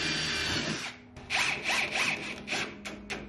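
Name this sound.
power drill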